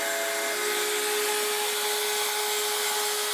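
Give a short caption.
Homemade CNC router milling a wooden board: its RotoZip rotary-tool spindle runs with a steady whine over the noise of the bit cutting the wood, while the stepper motors add short tones that keep jumping in pitch as the axes move.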